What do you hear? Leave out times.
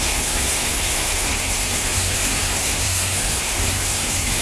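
Steady hiss of falling rain, with a few sharp ticks of drops striking close by.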